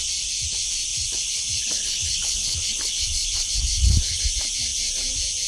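A dense, steady, high-pitched chorus of insects with a fast, even pulse. Soft footsteps fall about twice a second, with a low thump about three and a half seconds in.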